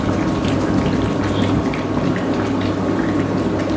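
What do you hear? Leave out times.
Chicken curry bubbling at a simmer in a metal pot, with scattered light clicks and scrapes from a ladle stirring in the potatoes.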